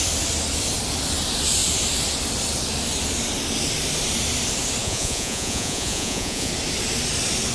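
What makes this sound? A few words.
spray gun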